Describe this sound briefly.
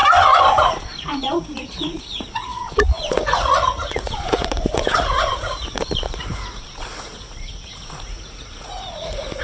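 Domestic poultry calling at intervals, mostly chicken clucking.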